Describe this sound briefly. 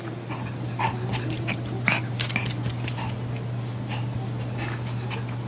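Pomeranian dog panting faintly in short, irregular soft breaths, over a low steady hum.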